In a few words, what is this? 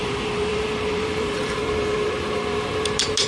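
welding arc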